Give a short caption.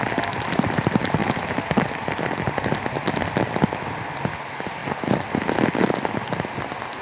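Heavy tropical-storm rain, a dense crackle of drops, over rushing floodwater with splashes from people wading through the current.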